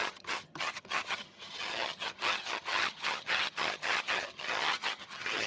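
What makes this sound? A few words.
scrub brush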